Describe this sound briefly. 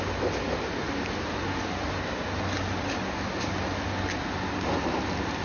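Butane canister torch running steadily, its flame blowing into a pile of charcoal to light it: a continuous, even rushing noise with a low rumble.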